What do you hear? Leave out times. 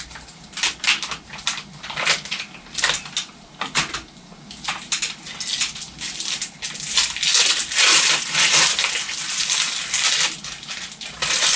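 Crinkling and rustling of cast-sock packaging handled by gloved hands as the sticky, water-activated cast sock is unwrapped. The crinkles come irregularly.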